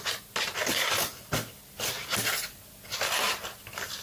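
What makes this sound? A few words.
plastic packaging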